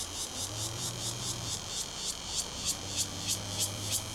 新福里, Guanshan Township - Cicadas sound
Cicadas sound, Traffic Sound, Lawn mower, Very hot weather
Zoom H2n MS+ XY